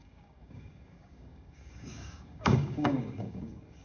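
One axe blow biting into a wooden log during underhand hard-hit chopping: a single sharp chop about two-thirds of the way in, counted as one stroke toward the total needed to sever the block.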